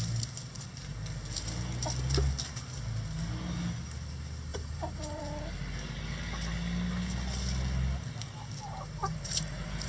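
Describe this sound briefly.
Backyard chickens clucking, a few short low clucks, over a steady low rumble.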